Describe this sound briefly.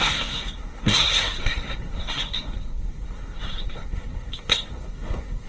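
Many plastic bottle caps clicking and clattering against one another as they are moved about on a shag rug by hand and bare feet: a steady, dense run of light clicks.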